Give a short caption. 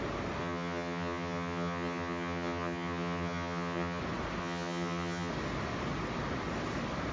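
An R32 subway train stands in the station with a steady hum and rumble.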